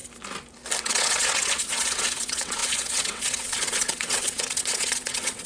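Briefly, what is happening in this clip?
Hand-cooked potato crisps being chewed.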